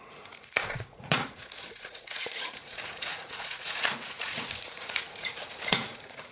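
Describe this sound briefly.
Crinkly paper wrapping printed with USPS Priority Mail markings being pulled off and crumpled by hand: continuous crinkling and rustling with a few sharper crackles.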